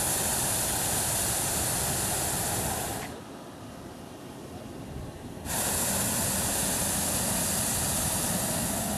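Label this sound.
balloon burner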